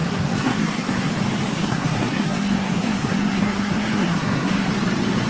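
A steady low mechanical hum, like an idling motor, unchanging over a constant hiss.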